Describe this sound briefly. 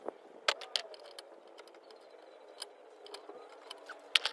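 Scattered sharp clicks and light metallic taps from hands working with electrical wires and a hand tool, at irregular intervals, over a faint steady background drone.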